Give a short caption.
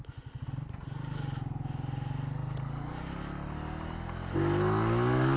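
Honda CG125 single-cylinder four-stroke motorcycle engine idling with an even putter.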